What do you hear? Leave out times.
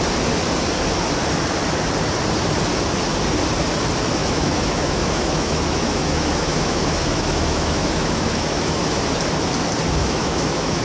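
Steady night rain falling on city rooftops and a wet street, an even hiss.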